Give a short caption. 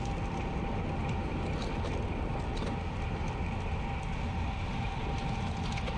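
Wind rush on the microphone and tyre noise from a bicycle ridden at speed, steady and unbroken.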